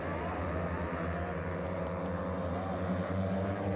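Several speedway motorcycles racing, their single-cylinder engines running loud and steady as the pack goes round the track.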